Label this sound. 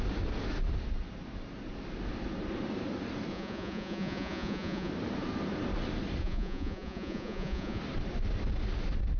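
wind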